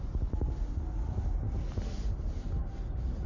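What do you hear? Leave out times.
Orange cat purring close to the microphone, a steady low throbbing rumble, with scattered short scratchy rubbing noises as it is stroked and pushes against the person.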